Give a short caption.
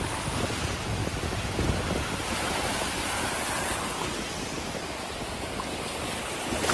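Ocean surf breaking and washing up the beach, a steady rushing hiss, with wind buffeting the microphone.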